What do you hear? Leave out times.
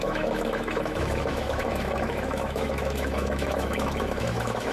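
Water from a water butt's tap running in a steady stream into a plastic watering can, splashing as the can fills. The splashing starts a moment in and carries on.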